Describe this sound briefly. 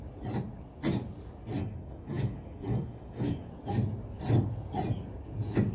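Repeated metallic squeaking from the steel post of a pickup truck crane being worked by hand.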